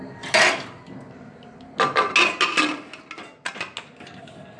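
Pressure cooker lid being fitted onto the metal pot: a loud clank about half a second in, then a cluster of metallic clinks and knocks with brief ringing about two to three seconds in, and a few lighter clicks near four seconds.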